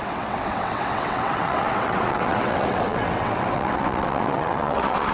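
Chevrolet box ambulance's engine running as it pulls slowly out of the station bay, the sound swelling to its loudest about four and a half seconds in; no siren yet.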